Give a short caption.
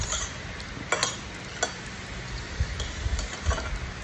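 Eating by hand from a ceramic plate: fingers and nails scrape and tap against the plate in a run of short, sharp clicks as food is gathered up.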